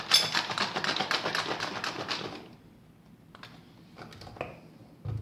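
Sealed plastic blender cup holding fruit chunks and juice being shaken by hand: a rapid rattling that stops about two and a half seconds in. A few light clicks and a dull knock follow as the cup is handled and fitted onto the blender base.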